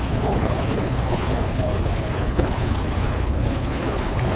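Motorboat under way, its engine running with a steady low hum, mixed with wind on the microphone and water washing past the hull.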